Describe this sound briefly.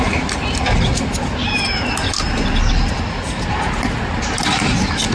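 Handling noise as a PU leather half-case is worked onto a Sony A7 IV camera body.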